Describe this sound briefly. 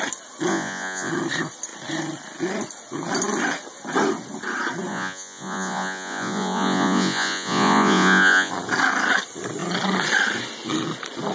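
American Eskimo dog play-growling during a game of tug.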